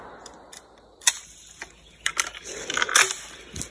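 The last of a 12-gauge shotgun shot's echo dies away, followed by a few scattered sharp clicks and knocks, the loudest about three seconds in.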